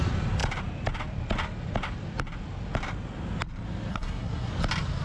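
Cleaver chopping grilled meat on a chopping board: sharp knocks at about two strokes a second, over a low steady rumble.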